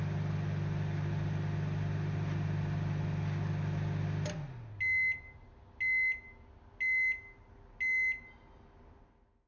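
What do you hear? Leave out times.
Microwave oven running with a loud, steady hum.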